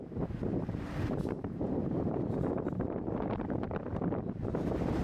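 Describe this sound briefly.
Wind buffeting the microphone on the open deck of a moving ferry, gusting unevenly, with the low running of the ship beneath it.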